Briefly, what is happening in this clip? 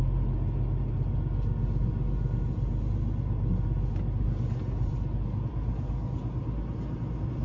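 Semi-truck's diesel engine running, heard from inside the cab while the truck drives.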